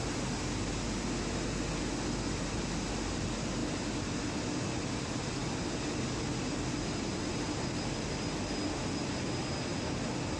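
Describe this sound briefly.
Steady rushing noise of the industrial fans and machinery of a spray painting line, with a faint steady hum underneath.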